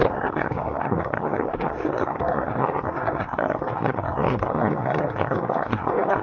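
Honda CB Shine motorcycle on the move: its single-cylinder engine runs steadily under heavy wind rush and road noise.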